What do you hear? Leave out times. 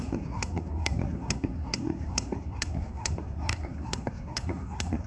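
Jump rope skipping on asphalt.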